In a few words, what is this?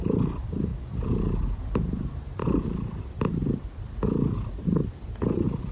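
cat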